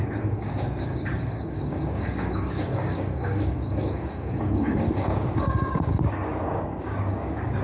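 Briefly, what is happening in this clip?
Pigeon squabs begging as a parent feeds them.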